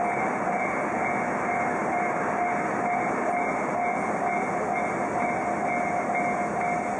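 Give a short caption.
Japanese railroad crossing alarm ringing, its bell tone repeating in an even, steady rhythm over a constant rushing background noise.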